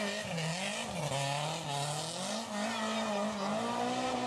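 Rally car engine revving hard through a hairpin, its pitch rising and falling again and again with the throttle, with the tyres squealing as the car slides.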